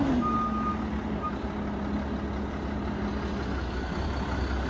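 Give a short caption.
Mack LR garbage truck running with the Curotto Can arm at work. The engine revs up and drops back several times as the hydraulics lift and dump the can over the cab.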